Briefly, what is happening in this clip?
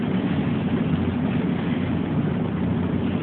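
Steady low background room noise, an even hum with no distinct events.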